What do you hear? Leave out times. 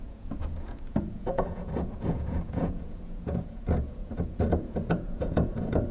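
Irregular small clicks and taps of a plastic glue syringe being handled and pressed against a piano's wooden rib and soundboard while glue is injected into the separated joint.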